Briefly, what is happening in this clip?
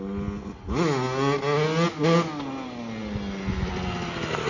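Yamaha YZ125 two-stroke dirt bike engine being ridden hard.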